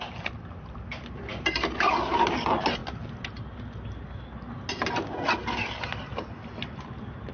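Flat metal spatula scraping and clacking against a metal pot as chicken in thick yogurt masala is stirred and fried on low heat, in two bouts of scraping, about two seconds in and again about five seconds in.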